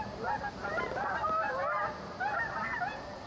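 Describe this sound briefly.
A flock of Canada geese honking in flight, many calls overlapping at once.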